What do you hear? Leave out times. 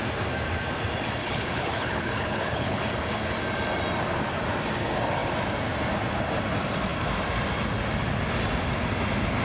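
Freight train cars (tank cars and a gondola) rolling past: the steady rolling noise of steel wheels on the rails.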